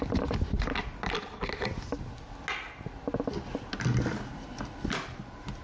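Clicks and knocks of a tall plastic food container being lifted, tilted and set back down on a countertop, its load of gummy bears shifting inside. The clatter is busiest in the first half and turns sparser later.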